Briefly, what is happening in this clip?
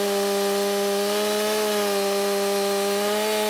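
Stihl 460 two-stroke chainsaw with a 25-inch bar held at steady full throttle, ripping lengthwise through a grand fir log in a chainsaw mill attachment. The engine pitch wavers briefly a few times under the load of the cut.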